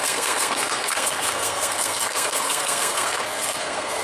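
Crinkling of the instant pudding mix's inner bag as the dry powder is shaken out into a mixing bowl: a quick run of small rustles and crackles that thins out near the end.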